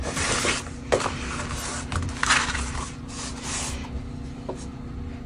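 Kraft cardstock rubbing and rustling as hands press and slide a pocket panel flat onto a base page, in several short scrapes that die away in the second half.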